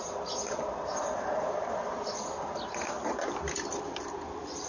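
Rustling and handling of things inside a car, a towel or blanket being moved about, with a cluster of sharp clicks and small clinks about three to four seconds in.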